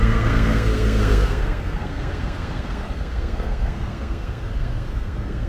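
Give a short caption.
Street traffic.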